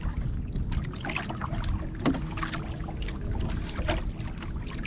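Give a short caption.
Small outrigger boat on choppy sea: wind rumbling on the microphone and water lapping at the hull.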